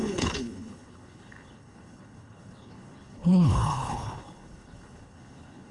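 A person's voice making one short sigh-like sound that falls in pitch, about halfway through.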